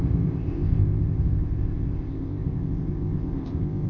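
Engine and road noise of a car being driven slowly along a city street, heard from inside the cabin as a steady low drone. The engine note rises briefly a little past halfway.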